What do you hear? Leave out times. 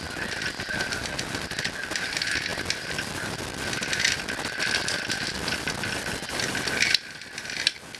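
Kawasaki ZXR250 inline-four engine with its cylinder head removed, turned over by hand: a fast mechanical clicking and whirring over a steady high tone as the pistons move up and down in the open bores.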